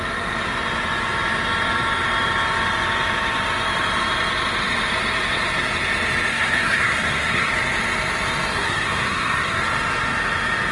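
Model train of Pennsylvania Railroad GP diesel units hauling freight cars past, a steady running sound with a high whine that holds even throughout.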